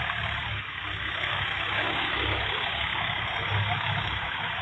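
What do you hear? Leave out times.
Massey Ferguson 8055 tractor's diesel engine running under load while pulling a Lemken plough, heard from a distance as a steady low rumble with an even hiss above it.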